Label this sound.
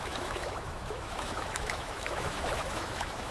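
water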